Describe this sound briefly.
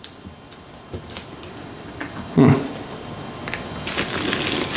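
Bubble wrap and plastic packaging crinkling as they are unwrapped by hand.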